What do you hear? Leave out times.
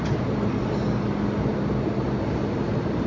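Hong Kong MTR M-Train pulling into an underground platform and coming to a stop: a steady rumble of wheels and running gear.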